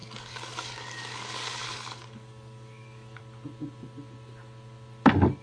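Dried beans poured from a small glass into a cardboard tube, a grainy rattling hiss lasting about two seconds. A few light knocks follow, then a single loud thump near the end, over a steady mains hum.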